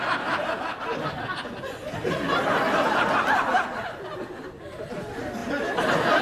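Studio audience laughing. The laughter dies down a little just before the middle, then swells up again near the end.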